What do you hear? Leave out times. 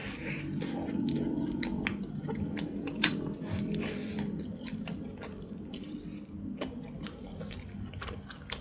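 Close-miked wet sounds of boiled pork backbone being pulled apart by hand, dripping with broth, with many short sharp clicks and smacks scattered throughout.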